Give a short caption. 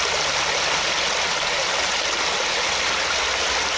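Shallow rocky stream rushing steadily over boulders in small white-water cascades, a constant even rush of water.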